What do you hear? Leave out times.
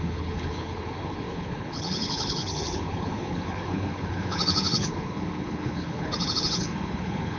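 SDLG wheel loader's diesel engine running and working under load, a steady low rumble.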